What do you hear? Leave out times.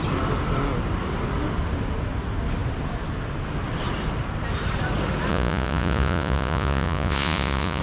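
City street traffic running steadily, with passersby talking.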